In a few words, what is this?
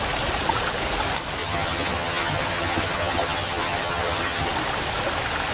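stream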